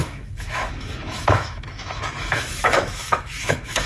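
Pages of a hardcover picture book being turned and pressed flat by hand: paper rustling and rubbing, broken by a few short sharp taps, the loudest about one and a half seconds in.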